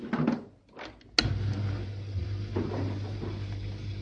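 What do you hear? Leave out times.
A few knocks and clicks as the Beko 3503 PY dishwasher's controls are set.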